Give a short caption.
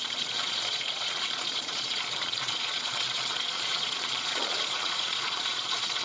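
Steady sizzle of a whole fish deep-frying in a bowl of hot, bubbling oil.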